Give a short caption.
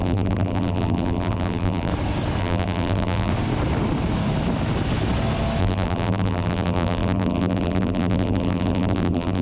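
BMW R1250GS Adventure's 1254 cc ShiftCam boxer twin accelerating hard under full throttle, its pitch rising and dropping back at each upshift.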